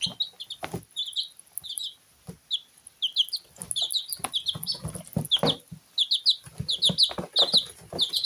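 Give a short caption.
Baby bantam chicks and an Indian Runner duckling peeping.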